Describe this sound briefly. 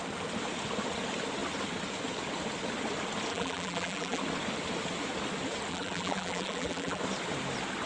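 Small mountain stream running steadily over and between boulders, a continuous rushing of water.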